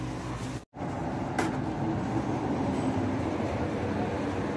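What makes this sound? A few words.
traffic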